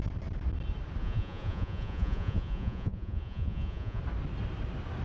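Boeing 787-10 airliner on final approach, its jet engines a steady low rumble, mixed with wind buffeting the microphone.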